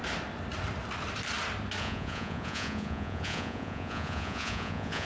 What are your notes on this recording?
a man trampling beverage cans and putting them into a bag. another one approaching with a handful of copper pipes. they exchange a few words and leave.